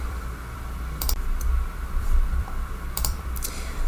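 Two faint computer clicks about two seconds apart, over a low steady hum: the clicks of advancing a presentation slide.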